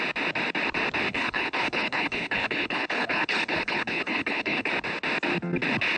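P-SB7 spirit box sweeping through radio stations, played through a JBL portable speaker: hissing radio static chopped into quick, evenly spaced pulses as it steps from station to station. Near the end a louder snatch of radio voice breaks through, which the ghost hunters caption as the word "dobrze" ("good").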